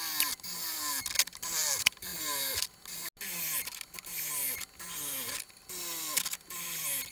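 Cordless drill boring plug-weld holes through a steel panel in a quick series of short bursts, each with a whine that falls in pitch.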